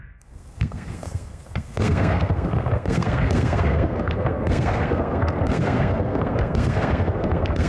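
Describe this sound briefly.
Blackboxx Vogelschreck salute battery, a 16-shot cake of 15 mm titanium salutes, firing.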